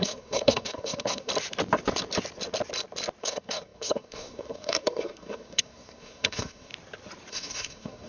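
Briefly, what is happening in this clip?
Hand ratchet wrench clicking in runs of quick clicks as it loosens the bolts of the DeLorean's front sway bar bushing bracket, with light metallic clinks between runs.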